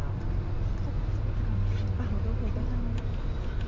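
Steady low rumble of a bus's engine and road noise heard from inside the cabin while it drives, with faint voices in the background.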